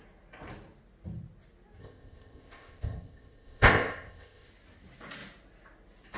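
MDF kitchen wall-cabinet doors being opened and swung shut by hand, giving a string of soft knocks. The loudest is a sharp shutting knock about three and a half seconds in, with a short ring after it.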